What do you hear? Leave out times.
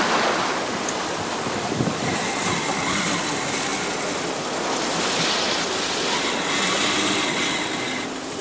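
Wind and rushing sea water along a sailing yacht's hull as it runs downwind through swell, the hiss swelling and easing as waves pass, with wind buffeting the microphone.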